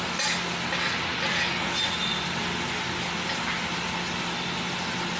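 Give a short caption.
Butter and chopped green vegetables sizzling on a large flat iron griddle (tawa), with a metal spatula scraping and clacking against the griddle in quick irregular strokes.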